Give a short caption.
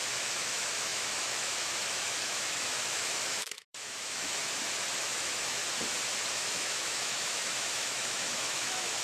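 Steady rushing of a waterfall pouring over a spillway onto rocks.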